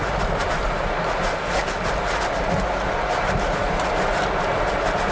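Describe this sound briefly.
Steady road and tyre noise inside a moving 2016 Honda Vezel RS, with many irregular light clicks and taps over it.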